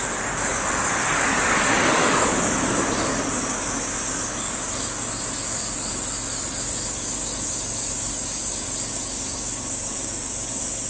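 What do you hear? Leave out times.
Steady, high-pitched chorus of cicadas.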